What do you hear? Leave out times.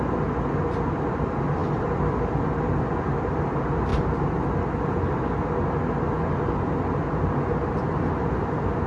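Steady in-flight cabin noise of an Airbus A321neo heard from a window seat: a constant rush of airflow over the fuselage with the even hum of its CFM LEAP-1A turbofan engines.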